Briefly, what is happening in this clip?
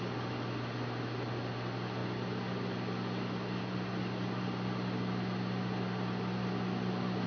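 Steady low electric motor hum.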